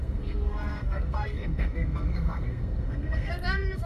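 A woman talking inside a car cabin over the steady low rumble of the car's road and engine noise.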